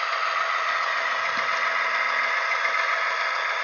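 Tsunami sound decoder in a model GE GEVO diesel locomotive playing a steady diesel engine sound through its small onboard speaker while the model runs, with a few faint clicks.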